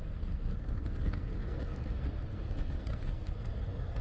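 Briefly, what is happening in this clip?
Gravel bike rolling steadily over loose gravel: a constant crunch and patter of tyres on small stones with many small clicks and rattles, over a deep, steady rumble.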